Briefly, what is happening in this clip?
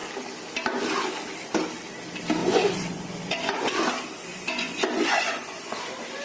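Metal spatula stirring and scraping chicken pieces through frying masala gravy in a metal pot, with repeated scrapes and clinks against the pot over a steady sizzle.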